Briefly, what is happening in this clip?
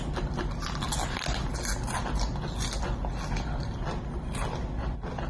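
Potato chips being crunched and chewed: many small, irregular crackles.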